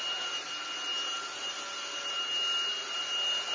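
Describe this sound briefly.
Perysmith Xtreme Pro XP6 cordless stick vacuum running steadily with a high whine as its floor head is pushed over a wooden floor.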